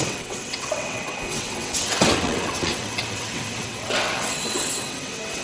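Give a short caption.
Automatic cup mask machine with headstrap welding and exhalation-valve stations running through its cycle.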